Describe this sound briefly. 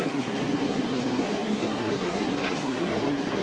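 Freight train passing close by, its cars rolling over the rails in a steady rumble, with a few sharp clicks from the wheels.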